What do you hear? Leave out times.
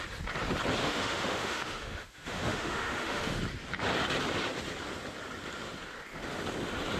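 Rushing wind on the microphone mixed with skis scraping over firm, smooth couloir snow during a fast descent.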